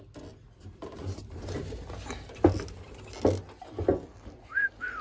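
Rustling and several knocks and clunks as someone moves through into an aviary, with a short bird chirp near the end.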